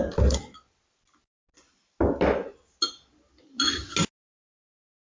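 Spoons knocking and clinking against ceramic soup bowls during a meal: a few short, separate sounds with silence between, the clearest a ringing clink about four seconds in.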